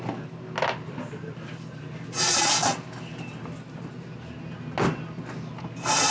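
Plastic chainsaw housing being handled and slid across a wooden workbench: a couple of sharp clicks and two short scraping slides, one about two and a half seconds in and one near the end, over a steady low hum.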